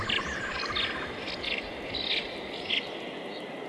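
Forest birdsong: a fast trill lasting about a second, then a few short, high chirps, with the trill starting again near the end.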